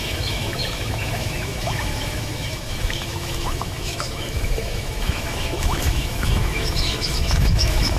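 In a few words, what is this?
outdoor ambience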